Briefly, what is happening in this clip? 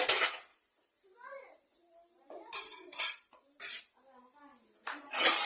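Chapati dough being rolled out with a rolling pin on a small wooden board.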